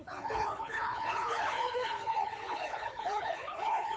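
A group of women talking and exclaiming excitedly over one another, with laughter about two seconds in and a long held note running under the voices.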